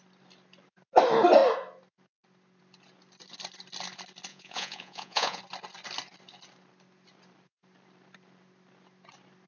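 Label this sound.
card pack wrapper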